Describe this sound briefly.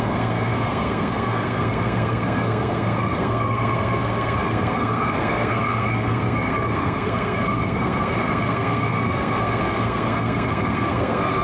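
Electric commuter train running along the line, heard from inside the driver's cab.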